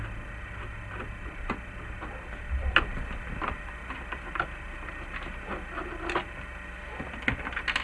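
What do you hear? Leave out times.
Irregular clicks and taps of a long screwdriver working in behind a plastic vehicle dashboard.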